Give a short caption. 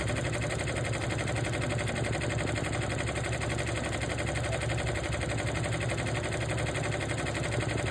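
Embroidery machine stitching a design, its needle head running at a steady rapid clatter of needle strokes.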